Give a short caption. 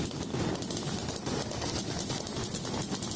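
Aerial fireworks going off in rapid succession: a dense, unbroken stream of bangs and crackles.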